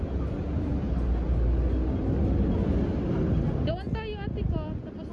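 Street traffic: a vehicle engine rumbling past, swelling to its loudest about one and a half to two and a half seconds in and then fading.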